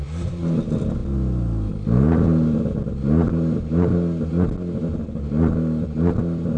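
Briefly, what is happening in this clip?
Kia Soul GT Line's 1.6-litre turbocharged four-cylinder free-revving through an aftermarket exhaust fitted with a switchable valve. A few slower revs rise and fall.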